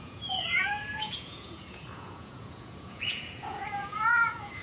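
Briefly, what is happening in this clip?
Domestic cat meowing a few times, with short pauses between the calls.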